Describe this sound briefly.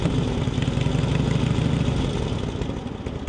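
A 1948 Indian Chief's side-valve V-twin engine, freshly revived after 40 years laid up, running.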